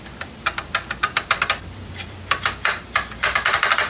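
A run of light, sharp clicks at an uneven pace, coming faster and louder in the last half-second or so, like fingers typing on keys.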